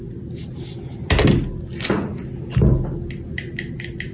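Two dull knocks about a second and a half apart, the second the louder, then a quick run of faint light clicks near the end. It is handling noise from a child's arm moving over the table close to the microphone.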